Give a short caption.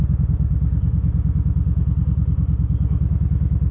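Motorcycle engine running steadily and close by, a fast, even low pulse with no revving.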